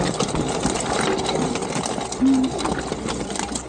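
Small BMX-style bicycle rolling over a stone-paved path, with rapid mechanical clicking and rattling.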